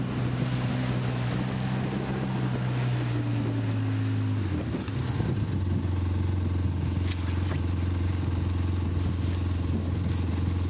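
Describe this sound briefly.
A vehicle engine running steadily.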